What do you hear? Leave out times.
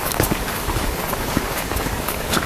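Footsteps walking down a stony mountain path, an irregular run of steps and scuffs.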